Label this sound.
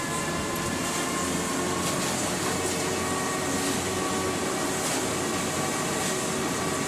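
garbage truck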